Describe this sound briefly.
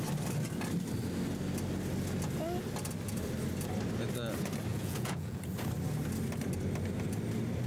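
Jet airliner cabin noise: a steady, loud, low drone of the engines and airflow.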